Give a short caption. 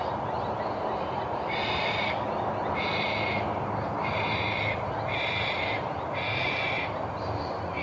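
A bird calling repeatedly.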